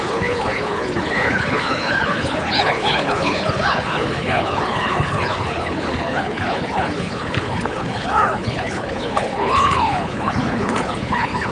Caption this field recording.
Kids playing, people talking, distant, dog barking distant, car passes by.